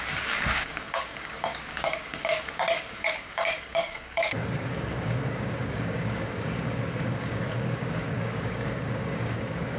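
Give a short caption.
Food frying in a pan with a steady sizzle.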